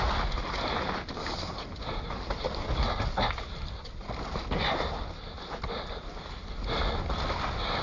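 Downhill mountain bike ridden fast down a loose dirt forest track: tyres on the soil, with repeated knocks and rattles from the bike over bumps and wind buffeting the microphone.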